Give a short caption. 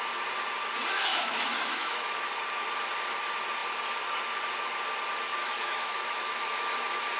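Metal-turning lathe running with its chuck spinning and the tool cutting a metal workpiece: a steady whir with a thin constant tone.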